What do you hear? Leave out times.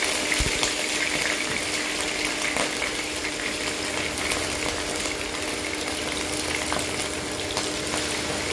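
Chicken pieces frying in hot olive oil in a nonstick wok: a steady sizzle with fine crackling and spitting, over a faint steady hum.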